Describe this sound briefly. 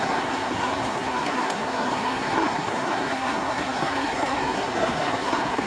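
Electric stainless-steel grape destemmer running steadily while grape bunches are tipped into its hopper and stripped from their stems. It makes a loud, even mechanical noise that does not let up.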